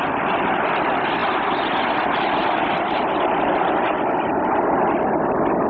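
Steady jet noise from a formation of BAE Hawk T1 jet trainers flying low overhead, their Adour turbofan engines heard as an even rushing roar with no distinct whine or tone.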